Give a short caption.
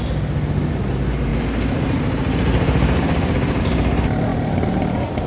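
A car engine running amid steady street noise.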